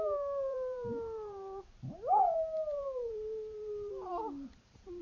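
Dog howling: long drawn-out howls that slide slowly down in pitch. The loudest begins about two seconds in with a sharp upward swoop, and short wavering yowls follow near the end.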